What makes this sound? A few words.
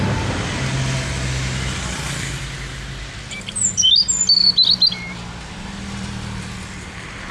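bird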